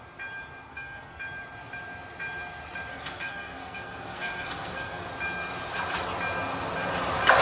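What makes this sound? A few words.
level crossing bell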